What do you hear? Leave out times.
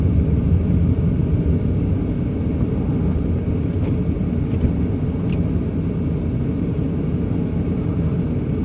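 Steady low rumble of a vehicle driving on a snow-covered road, heard from inside the cab, with engine and tyre noise and a few faint ticks.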